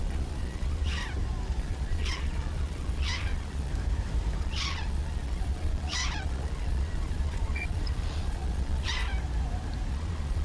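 A bird calling repeatedly, about seven short, downward-sliding, mewing calls spaced a second or so apart, over a steady low rumble.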